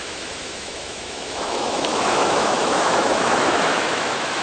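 Ocean waves breaking and surf washing up the beach close by. The wash swells about one and a half seconds in as a wave breaks and rushes up the shore.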